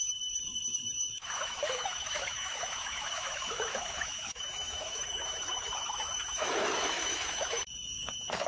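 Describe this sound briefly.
Steady high-pitched insect chorus throughout, with water splashing and trickling at intervals.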